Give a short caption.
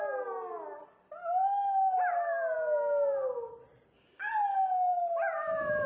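Corgi puppy howling: three long howls, each starting high and sliding slowly down in pitch, with short breaths between them.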